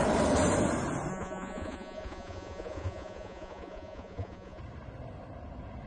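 Jet engines of a J-AIR Embraer regional jet passing low overhead on landing approach, gear down. The noise peaks about half a second in and fades over the next second and a half to a steady low background rumble.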